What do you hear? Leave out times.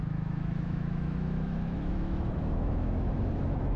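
Motorcycle engine running under way, its pitch rising and falling as it speeds up and slows.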